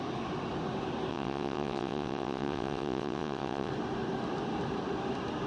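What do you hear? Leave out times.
SBST C951 (Bombardier Movia) Downtown Line metro train running through a tunnel, heard from inside the car: a steady, unbroken rumble of wheels on rail.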